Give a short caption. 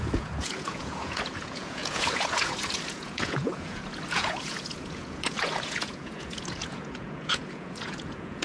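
Footsteps splashing through shallow water and onto rocks, with sharp, irregular taps of trekking-pole tips on stone.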